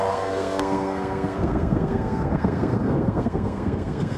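Engine of a radio-controlled model warplane droning steadily as it flies overhead. After about a second and a half the drone fades under gusty wind buffeting the microphone.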